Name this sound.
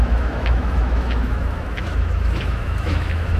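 footsteps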